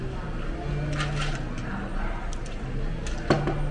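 Dining-room ambience: faint background voices over a low steady hum, with a few sharp clicks, the loudest about three and a half seconds in.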